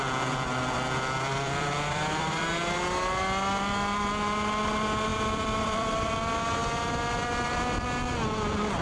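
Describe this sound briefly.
125cc two-stroke TaG racing kart engine, heard from onboard at racing speed.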